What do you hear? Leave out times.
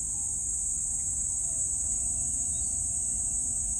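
A steady, high-pitched chorus of crickets trilling without a break, over a low rumble.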